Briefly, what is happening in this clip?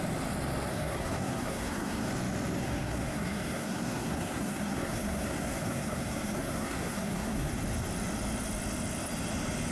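Light turbine news helicopter hovering low over a grass field and settling in to land: a loud, steady rotor chop and turbine whine.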